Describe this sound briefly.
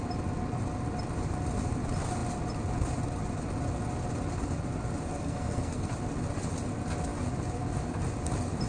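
Boeing 787-9's GEnx jet engines spooling up to takeoff thrust, heard from inside the cabin.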